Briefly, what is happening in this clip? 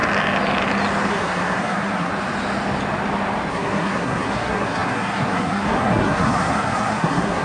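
EMD GP9 switch locomotive's 16-cylinder 567 two-stroke diesel running as it moves slowly, a steady low hum over a constant broad outdoor rush.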